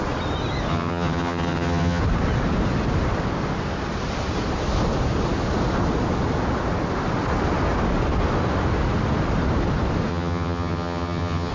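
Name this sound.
surf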